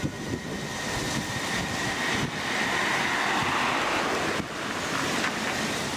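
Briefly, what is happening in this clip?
CAF Urbos 3 tram running past on street track, a steady rolling rumble mixed with passing road traffic and wind noise on the microphone.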